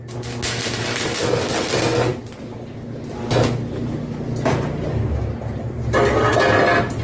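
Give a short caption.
Stick arc welding.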